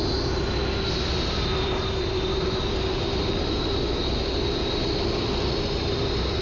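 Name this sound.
aircraft engine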